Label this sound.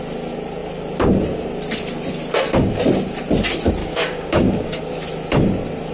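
hammer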